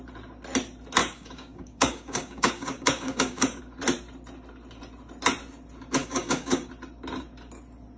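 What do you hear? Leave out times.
Metal clicking and clinking of a brass mortise lock and its trim being handled and fitted into a door by hand.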